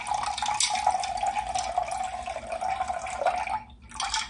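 Cold water poured from a glass cup into a plastic blender jar holding cream: a steady splashing pour with a ringing filling note and a sharp click about a second in. The pour stops near the end, followed by one brief last splash.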